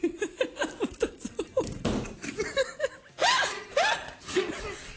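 Several people laughing hard together, in quick repeated bursts, with a few louder high-pitched whoops about three and a half seconds in.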